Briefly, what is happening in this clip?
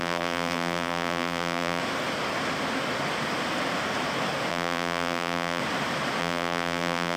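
Heavy rain pouring steadily onto trees and dense foliage, a constant even hiss, with a few sharp ticks of single drops landing close by.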